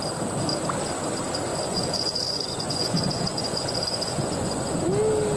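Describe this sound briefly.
Steady high buzzing of insects in the grass, over a rough, even rustling noise.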